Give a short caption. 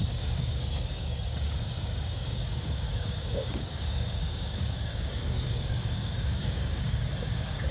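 Steady outdoor background noise: a low rumble and a high hiss, typical of wind on the microphone, with a few faint, irregular thuds.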